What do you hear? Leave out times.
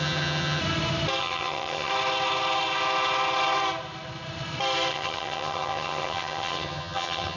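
Air horn of a BNSF SD70MACe diesel locomotive, sounded again and again in long blasts with a few short ones. A low rumble from the approaching locomotives comes through between the blasts.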